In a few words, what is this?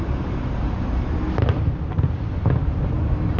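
fireworks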